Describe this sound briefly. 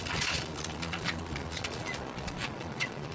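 Scissors snipping through the roots of a shimpaku juniper during root pruning: a series of short, sharp clicks at an uneven pace. Birds call faintly in the background.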